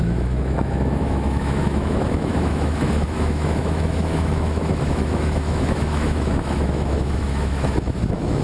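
A jon boat's outboard motor running at speed under throttle, a steady low drone with water rushing along the hull and wind buffeting the microphone. The motor's hum drops off shortly before the end.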